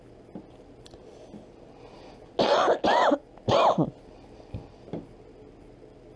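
A person coughing three times in quick succession, starting about two seconds in, the third cough after a short pause.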